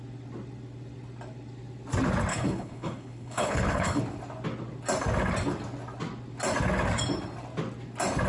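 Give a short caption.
Polaris Supersport 440 two-stroke snowmobile engine being pull-started by its recoil rope.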